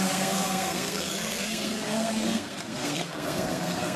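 A pack of small two-stroke 50cc and 65cc motocross bike engines revving hard together as the riders launch off the start line, their pitches rising and falling over each other.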